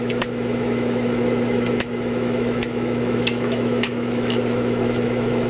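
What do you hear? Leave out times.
Industrial sewing machine's motor running with a steady hum.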